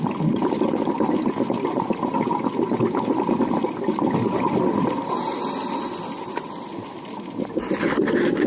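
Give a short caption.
Scuba diver breathing underwater through a regulator.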